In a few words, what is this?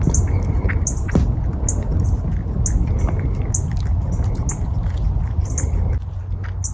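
cat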